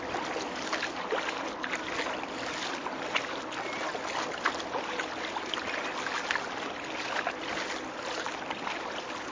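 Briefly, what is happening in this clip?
Kayak paddle dipping and water splashing, trickling and lapping against the hull as the kayak is paddled along the river, with many small irregular splashes.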